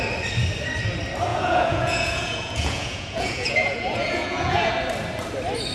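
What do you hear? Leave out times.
Badminton rally.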